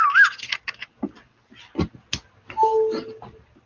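A laptop with its webcam being handled and repositioned: a few sharp clicks and knocks. A short wavering, whistle-like tone sounds at the start, and a brief steady chime-like tone about three seconds in.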